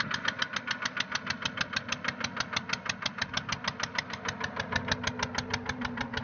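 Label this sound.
power tiller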